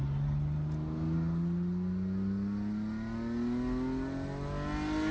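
Straight-piped Nissan Skyline GT-R R32's RB26DETT twin-turbo straight-six, heard from inside the cabin, revving up gradually as the car accelerates in one gear, its note climbing slowly and steadily in pitch.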